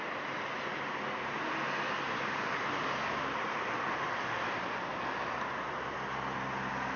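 Road traffic running steadily, a constant rush of tyres and engines; about five and a half seconds in, a vehicle's low engine hum comes in under it.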